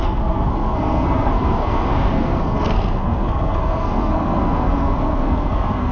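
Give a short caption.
Steady road and engine noise of a moving motor vehicle, with a low hum that drifts slightly in pitch and a few faint clicks.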